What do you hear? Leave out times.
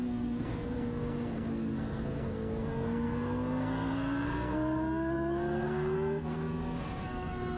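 On-board sound of a motorcycle engine lapping a circuit, its pitch sinking slowly and climbing again as it slows for and powers out of corners, with abrupt drops in pitch at gear changes, over steady wind and road rush.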